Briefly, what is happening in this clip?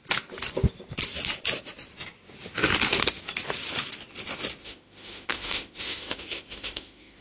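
Foil-and-plastic fart bomb pouches crinkling as they are handled and shuffled. The crackles are irregular, with a few short pauses.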